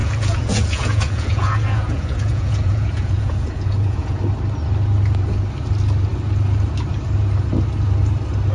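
Boat's outboard motor idling steadily, a low continuous hum, with a few faint knocks and splashes near the start as bait is dipped from the net.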